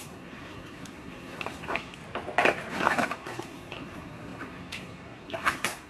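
A metal fork clinking and scraping in aluminium foil takeout trays, with the foil crinkling as food is pulled apart by hand. The clicks and rustles are scattered, with a busier cluster about two to three seconds in.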